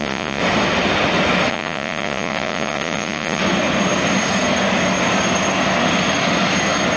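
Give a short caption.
Boeing Jetfoil 929-100's gas turbines running as the jetfoil moves slowly hull-borne through the water: a steady, loud jet-engine rush with a thin high whine held over it.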